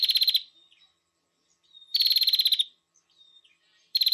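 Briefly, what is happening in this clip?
Prenjak lumut (tailorbird) lure call.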